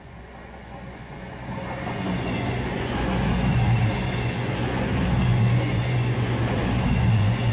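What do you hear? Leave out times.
CrossCountry Voyager diesel multiple unit passing through the station without stopping.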